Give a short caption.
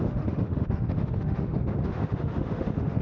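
Steady engine and tyre noise of a car driving, with wind buffeting the microphone.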